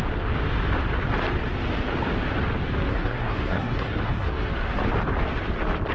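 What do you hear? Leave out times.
Steady wind rumble buffeting the microphone of a camera moving along with electric unicycles on a dirt track, mixed with tyre noise on the wet gravel.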